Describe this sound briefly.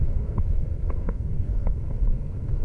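Wind rumbling on the microphone of a helmet-mounted action camera as a racehorse gallops on a dirt track.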